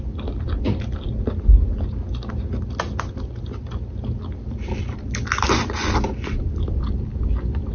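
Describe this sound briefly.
A person eating boiled crawfish close to the microphone: chewing and biting, with scattered small cracks and clicks of shell.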